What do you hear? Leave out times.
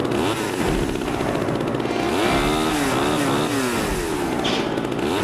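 A small engine running and being revved up and down again and again.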